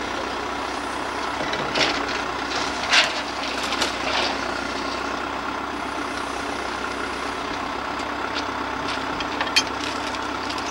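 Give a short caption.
Diesel engine of a wheeled excavator running steadily, with scattered metal clanks and knocks as the machine works on the track.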